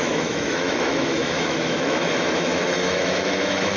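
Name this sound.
speedway motorcycle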